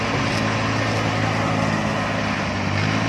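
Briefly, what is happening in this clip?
Diesel engines of rice harvesting machines, Kubota DC70 combine harvesters and a small tracked carrier, running together as a steady drone whose pitch shifts as the machines move.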